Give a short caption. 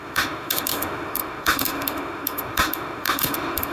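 Computer keyboard keys tapped in a few short, irregular runs: about ten sharp clicks.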